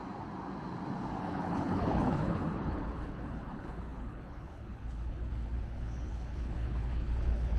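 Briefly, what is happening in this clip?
City bus approaching along a narrow cobbled street, its engine and tyre rumble growing steadily louder as it draws near.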